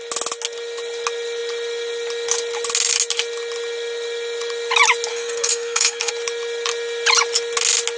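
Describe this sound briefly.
Irregular metallic clinks, knocks and short scrapes of hand tools and steel parts as the brake-band linkage in a dozer's steering-clutch compartment is fitted back together, over a steady background hum.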